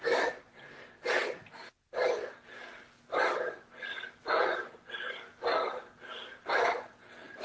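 A man breathing hard from strenuous exercise: heavy, gasping breaths at about one a second.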